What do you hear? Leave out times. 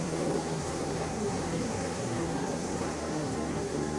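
Airboat's engine and large air propeller running loud and steady under way, the pitch drifting up and down as the throttle is eased off and opened again.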